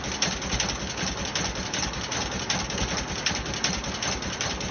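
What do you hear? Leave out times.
Advance-Rumely OilPull Type E's big two-cylinder engine running steadily, with an even, rapid beat of firing strokes.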